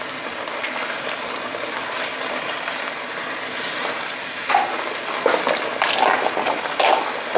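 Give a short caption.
Creamy rosé tteokbokki sauce simmering in a nonstick pan: a steady bubbling hiss with small pops.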